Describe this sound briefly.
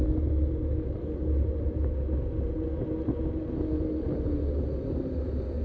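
Wind rumbling on a bicycle-mounted GoPro's microphone while riding, with steady road noise from the tyres on wet asphalt.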